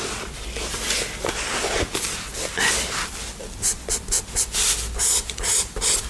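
Pencil sketching on paper in a spiral-bound sketchpad, close to the microphone: soft, scratchy strokes that come quicker and crisper in the second half.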